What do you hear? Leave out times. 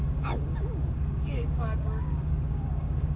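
A puppy whimpering and yipping in short, high cries scattered through.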